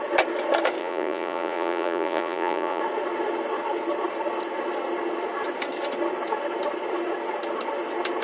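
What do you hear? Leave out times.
Kitchen cooking noise as fish fries in a pan.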